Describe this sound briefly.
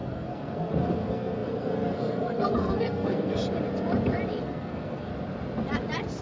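Car driving at highway speed, heard from inside the cabin: a steady noise of tyres and engine.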